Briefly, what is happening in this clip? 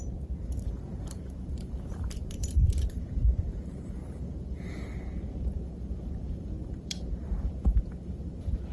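Metal climbing hardware clinking in scattered light clicks.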